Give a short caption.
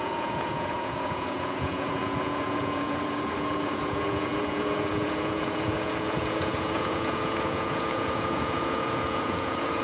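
Sur-Ron X electric dirt bike's motor whining as it rides.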